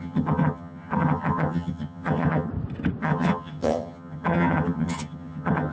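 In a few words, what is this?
washing machine gearbox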